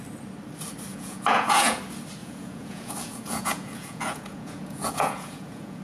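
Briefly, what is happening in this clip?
Kitchen knife cutting the ends off a lime and knocking on a cutting board: several separate sharp knocks.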